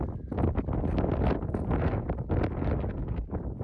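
Mountain wind buffeting the microphone: loud, gusty rumbling noise that swells and dips throughout.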